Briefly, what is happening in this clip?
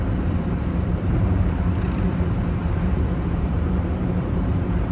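Steady low rumble of a car's engine and tyres on the road, heard from inside the cabin while driving through a road tunnel, with a steady low hum.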